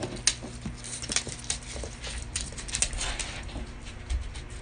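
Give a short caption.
Dogs' claws clicking and scrabbling on a hard wood-look floor as two small dogs play and tussle, in irregular taps and scuffles over a steady low hum.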